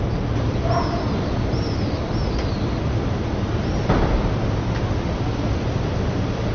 "Evening with storm, dog and rain in the time of COVID19" Soundscape
Chapter LXXVIî of Ascolto il tuo cuore, città. I listen to your heart, city
Friday May 15th 2020. Fixed position on an internal terrace at San Salvario district Turin, sixty six days after (but day twelve of Phase II) emergency disposition due to the epidemic of COVID19.
Start at 8:43 p.m. end at 9:20 p.m. duration of recording 36’53”